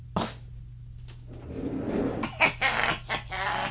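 A woman laughing: a short sharp burst of breath near the start, then breathy laughter from about halfway in, breaking into several short bursts toward the end.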